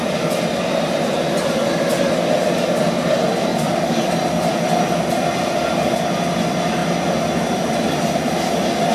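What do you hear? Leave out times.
Inside an NFTA Metro Rail light-rail car running along the line: a loud, steady rumble of wheels and motors with a droning tone that drifts slightly up and down in pitch, and a few faint clicks.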